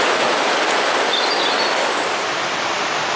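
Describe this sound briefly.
Steady rushing hiss of a stream flowing through a rocky gorge.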